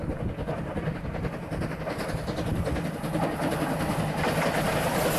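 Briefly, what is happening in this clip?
Steam locomotive NM25 approaching with its train, growing steadily louder as it nears.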